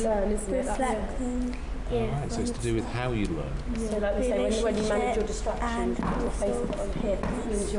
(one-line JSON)
{"title": "Main hall learning tree 5/6S", "date": "2011-03-21 14:50:00", "latitude": "50.39", "longitude": "-4.10", "altitude": "72", "timezone": "Europe/London"}